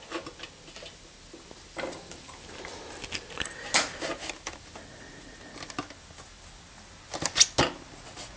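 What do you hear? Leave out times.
Scattered clicks, taps and knocks of hands working a manual screen-printing press, pressing on and shifting a mesh screen to align it over a printed shirt.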